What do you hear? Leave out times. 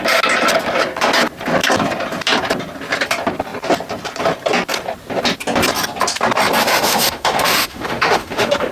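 Wiring and cable bundles being pulled and worked loose from inside a metal pay-station cabinet: irregular scraping and rubbing with many sharp clicks of plastic and metal.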